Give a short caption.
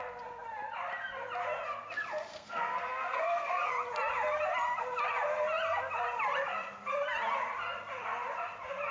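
A pack of hunting hounds baying and howling in full cry, several voices overlapping without a break: the dogs running the scent trail of a snowshoe hare.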